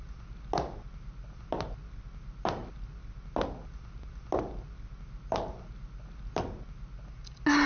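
Soft, sharp taps about once a second, eight in a row with slightly uneven spacing, then a louder breathy rush near the end.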